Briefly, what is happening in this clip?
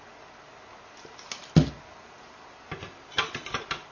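Scattered small clicks and taps of an electric motor being handled and fitted into the metal motor mount of an RC helicopter frame.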